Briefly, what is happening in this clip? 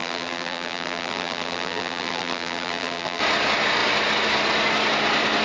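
Truck-wash air dryers blowing a steady rush of air over a semi truck, with the truck's diesel engine idling underneath.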